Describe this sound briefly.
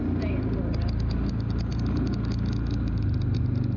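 Side-by-side UTV engine running steadily at low speed while driving through tall grass.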